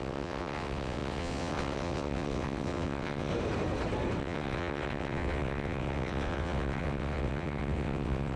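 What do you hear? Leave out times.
Roller coaster train climbing the lift hill.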